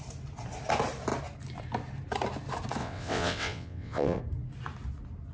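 Paperboard retail box and its inner tray being handled: scattered light rustles, taps and scrapes of cardboard, with one louder scrape about three and a half seconds in.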